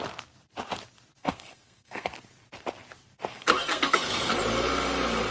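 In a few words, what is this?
footsteps, car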